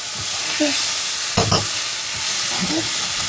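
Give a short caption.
Ginger and ground cumin sizzling as they fry in hot oil in a pan while being stirred, a steady hiss.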